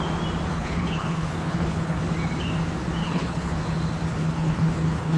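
Steady background hiss with a low electrical hum, and short faint high chirps every second or so.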